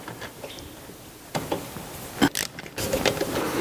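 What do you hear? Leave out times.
Small metal clicks and taps of a fitting and bolts being handled and started by hand on a turbocharger housing.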